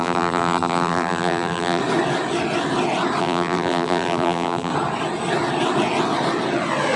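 Handheld butane torch flame burning with a steady hiss, swept over wet acrylic pour paint to heat the surface.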